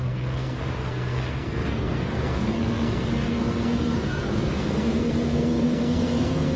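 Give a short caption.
Several mini quad engines running together, mostly holding steady revs.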